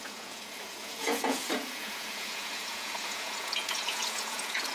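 Wheat-flour puri sizzling as it deep-fries in hot oil in a kadai, with light crackling near the end. A few sharp knocks come about one and a half seconds in.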